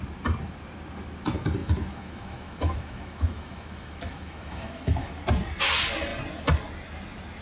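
Typing on a computer keyboard: irregular single keystrokes and short runs of clicks. A brief hiss about five and a half seconds in.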